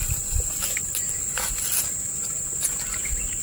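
Insects chirring steadily in one high band, with faint scattered clicks and a few soft low thuds.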